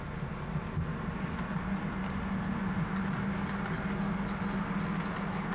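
Model train running along the track, a steady low hum with the rumble of its wheels on the rails growing louder as it passes. Light regular ticking, about three a second, runs through it.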